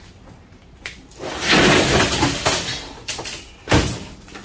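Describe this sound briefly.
Knocks and clatter of a gutted microwave's sheet-metal case being handled, tipped over and set down on a steel workbench.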